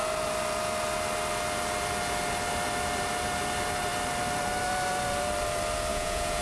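FPV drone's electric motors and propellers whining steadily, heard from the onboard camera, over a steady rush of air. The pitch creeps slowly upward and dips at the very end as the throttle eases.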